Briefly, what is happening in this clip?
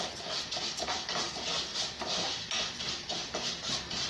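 Wooden spoon scraping and knocking against a pot as vermicelli noodles are stirred in hot oil, over a steady sizzle of frying.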